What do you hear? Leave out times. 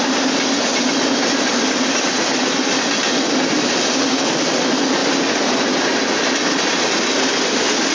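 Freight train tank cars rolling past: a steady, loud noise of steel wheels running on the rails, with clickety-clack over the rail joints.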